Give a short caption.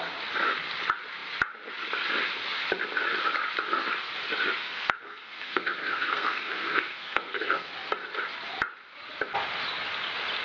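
Potato cubes sizzling in hot oil in a large pot over a wood fire, stirred with a wooden spoon scraping the pot.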